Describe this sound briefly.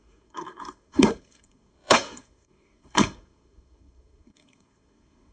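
Sharp clattering knocks from handling a wax warmer's pot and its silicone liner: two quick runs of knocks early on.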